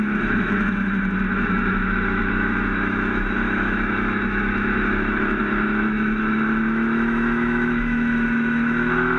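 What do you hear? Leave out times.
Triumph Speed Triple RS 1050's three-cylinder engine accelerating hard.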